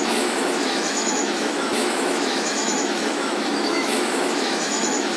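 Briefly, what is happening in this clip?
A 12 V electric scissor jack's motor running steadily as the jack extends and lifts the car.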